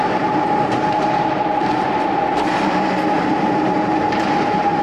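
Steady, loud mechanical running noise with a constant high hum and a few faint clicks.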